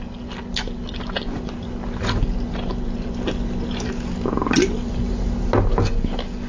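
Close-miked mouth sounds of eating: chewing and lip smacks with a few sharp clicks, then sips and a swallow from a soda can about three and a half to four and a half seconds in.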